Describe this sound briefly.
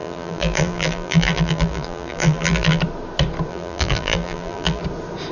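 Computer keyboard typing: quick runs of keystroke clicks in short bursts, with brief pauses between words.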